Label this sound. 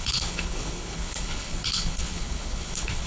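computer mouse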